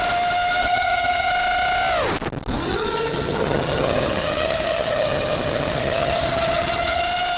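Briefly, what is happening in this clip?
The RCX 2206 brushless motors and KK5040 props of an FPV quadcopter, recorded by its onboard camera: a loud whine whose pitch rises and falls with the throttle.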